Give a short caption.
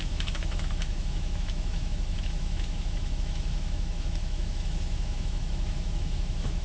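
Diesel engine of a parked Freightliner semi truck idling, a steady low rumble heard inside the cab.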